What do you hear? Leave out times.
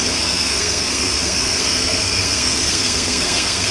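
Chicken cooking in an aluminium pot on a portable gas stove: a steady hiss over a low rumble that does not change.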